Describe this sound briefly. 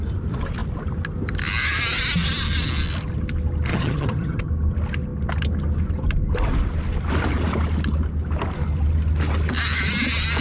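Sounds aboard a small fishing boat on the water: a low steady hum under scattered light clicks and knocks.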